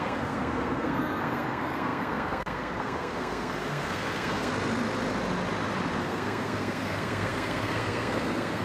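Road traffic going by on a town street, with people talking in the background.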